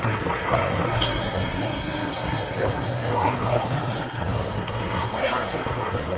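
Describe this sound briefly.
A basketball bouncing on a hardwood gym floor, under spectators' chatter echoing through a large hall.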